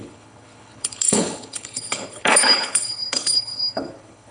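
Metal parts of a Ford 9N tractor's flyball governor clinking and knocking together as they are handled and set down on a workbench. A light tap comes first, then a cluster of clinks with a brief metallic ring from about one to four seconds in.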